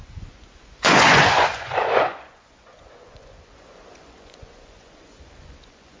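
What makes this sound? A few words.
shotgun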